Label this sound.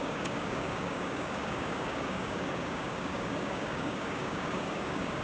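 river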